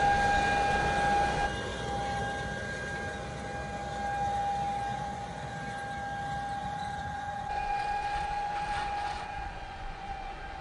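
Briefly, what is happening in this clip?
Fendt 1050 tractor with its six-cylinder diesel pulling a John Deere N530C air seeder: the engine rumbles under load beneath a steady high-pitched whine that holds one pitch throughout.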